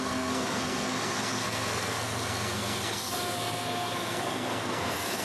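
Norfolk Southern freight train's diesel locomotives passing close by, a steady, loud rumble of engines and wheels on the rails.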